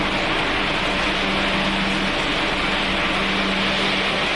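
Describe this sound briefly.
Snack pellet production line machinery running: steady mechanical noise with a low hum underneath, as the extruded pellets are conveyed and tipped from one conveyor onto another.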